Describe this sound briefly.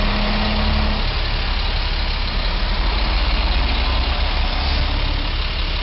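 Road traffic.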